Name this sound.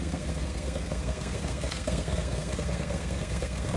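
motorcycle engine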